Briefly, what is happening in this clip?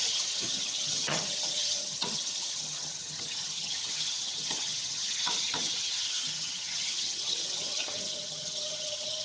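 Chicken pieces sizzling in hot oil in a non-stick karahi, stirred with a wooden spatula that scrapes and knocks against the pan a few times. The chicken is being fried together with browned onion so that its water cooks off.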